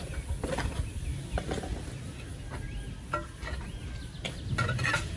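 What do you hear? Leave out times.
Soft grass broom sweeping a concrete floor: irregular brushing strokes, some in quick runs of several.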